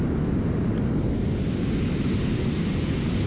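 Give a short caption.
Steady rush of river water spilling over a dam and churning below it, with wind buffeting the microphone.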